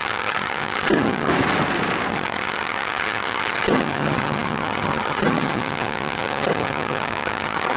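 Aerial fireworks shells bursting in the distance: five sharp bangs a second or two apart, each trailing off with a short echo, over a steady background hiss.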